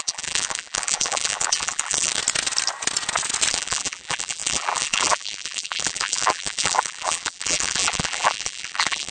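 Irregular clicks, light knocks and crunches from someone moving on gravel and handling loose car parts by hand, with no motor or power tool running.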